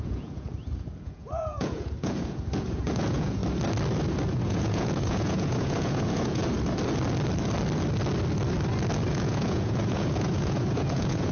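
Aerial fireworks display: bangs and crackling from bursting shells, thickening into a dense, continuous, very loud barrage from about three seconds in.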